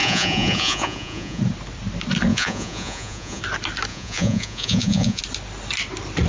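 Hands handling paper craft pieces and a hot glue gun on a work surface: a brief rustle near the start, then scattered light clicks and taps, with a sharper click and a dull knock near the end.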